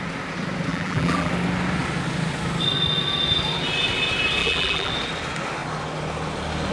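Steady road traffic noise with a low engine rumble. A high-pitched whine or squeal sounds for about two seconds midway.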